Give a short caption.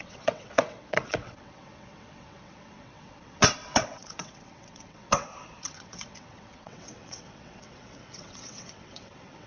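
Scattered clicks and knocks of kitchen utensils against dishes, a few at a time.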